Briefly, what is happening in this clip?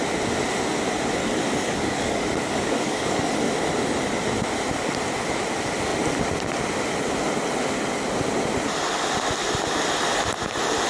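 Waterfall running, a steady rushing of water falling onto rock.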